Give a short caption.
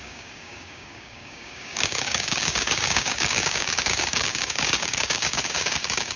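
Ground fountain fireworks spraying sparks with a steady hiss.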